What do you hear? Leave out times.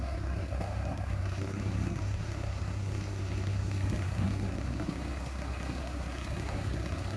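JCB 3DX backhoe loader's diesel engine running while the backhoe arm works.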